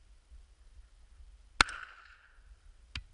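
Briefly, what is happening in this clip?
Scoped FN15 5.56mm rifle firing three slow, spaced shots.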